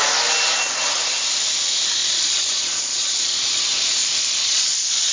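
Steady, loud hiss of rushing air that holds even throughout, with no breaks or changes.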